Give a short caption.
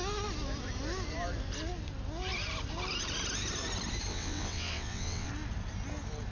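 Traxxas E-Revo electric RC monster truck's motors whining as it is driven, the pitch rising and falling again and again as the throttle is worked, over a steady low rumble.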